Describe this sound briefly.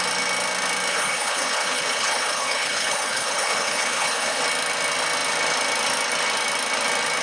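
Circa 1948 Gorton 8-1/2D milling machine taking a cut across an aluminum casting: the spindle and cutter run with a steady, even cutting noise, carrying a few steady high whines.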